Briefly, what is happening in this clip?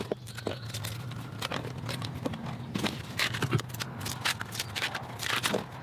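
Sheaths being peeled and torn off fresh bamboo shoots: irregular crackling and tearing with sharp snaps.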